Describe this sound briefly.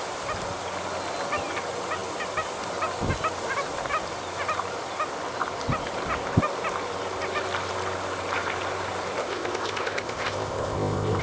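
A flock of banded stilts calling, many short call notes overlapping in a steady chatter.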